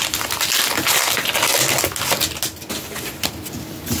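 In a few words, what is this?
foil wrapper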